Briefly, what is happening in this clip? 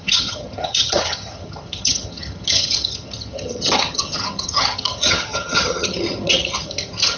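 Close-up eating sounds: a person chewing and biting crunchy food, here fried dried salted fish with rice and raw greens, giving irregular crisp crunches and wet mouth clicks.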